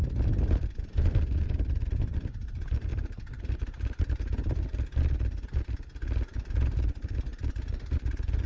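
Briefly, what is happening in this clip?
Gusty low rumble of wind buffeting the microphone of a handlebar-mounted camera on a bicycle, with the tyres rolling over a dirt singletrack. The rumble is uneven, with brief dips.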